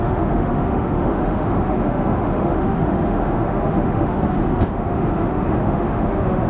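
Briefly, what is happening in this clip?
Steady cabin noise of an Airbus A350 airliner in flight: an even, unbroken rush of engine and airflow noise at a constant level, with a few faint clicks.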